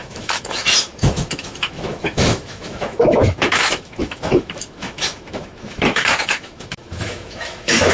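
Irregular knocks and clinks of ceramic bathroom wall tiles being struck and worked off during demolition; the tiles have come away from the wall behind them.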